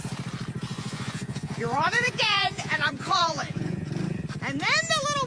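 Small motorbike engine idling steadily with a fast, even putter, and a man's raised voice over it about one and a half seconds in and again near the end.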